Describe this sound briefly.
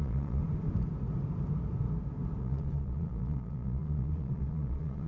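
Car driving on the road: a steady, loud low rumble of engine and tyre noise.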